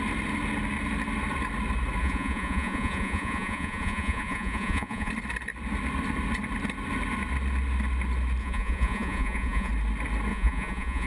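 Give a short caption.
Dune buggy engine running steadily as the buggy drives over sand, its engine speed rising and falling a little, with wind noise on the frame-mounted camera.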